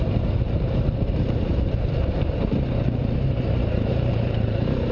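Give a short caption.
Enduro motorcycle engine running continuously as the bike rides a rough gravel trail, its note rising and falling with the throttle.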